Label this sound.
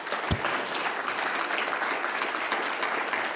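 applause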